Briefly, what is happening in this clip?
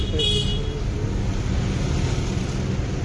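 Steady low rumble of vehicle engines and traffic.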